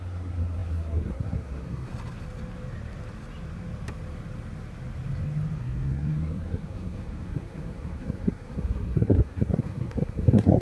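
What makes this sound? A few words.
vehicle engine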